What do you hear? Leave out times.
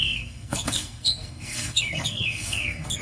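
Female green-winged saltator (trinca-ferro) calling: short falling notes given in quick runs of three to six, again and again. Sharp clicks and two louder thuds come from the bird moving about its cage.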